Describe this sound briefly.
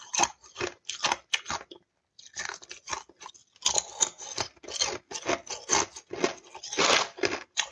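Close-up crunching and chewing of thin sheets of frozen matcha ice: bursts of rapid sharp cracks as the ice is bitten and crushed between the teeth, broken by a few short pauses.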